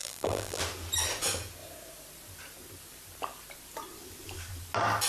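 A person drinking from a plastic cup, with small gulping and swallowing sounds after a few knocks and rustles early on. A loud breath out comes near the end.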